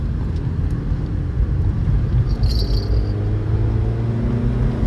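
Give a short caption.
Steady low rumble of road and engine noise heard inside the cabin of a moving car.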